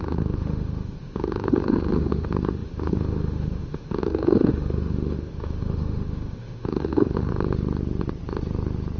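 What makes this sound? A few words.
cat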